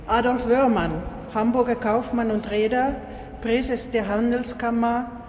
Echos unter der Weltkuppel 07 Garderobe Beförderer
University of Hamburg, Hamburg, Germany, 1 November 2009